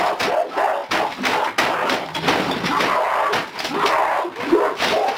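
A rapid, irregular series of hard blows: a computer keyboard being smashed against a desk.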